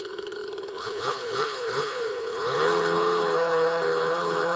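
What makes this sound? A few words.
chainsaw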